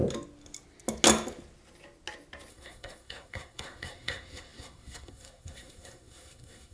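Plastic lock nut on a toilet fill valve's threaded shank being worked loose: two sharp clicks about a second apart near the start as pliers break it free, then a long run of small rubbing clicks as the nut is spun off the plastic threads by hand.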